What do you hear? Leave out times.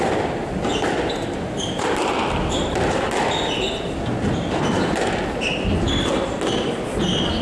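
Squash rally.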